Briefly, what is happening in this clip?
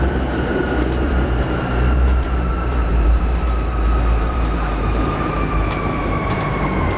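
Inside a moving tram: a steady rumble of wheels on rail with scattered clicks.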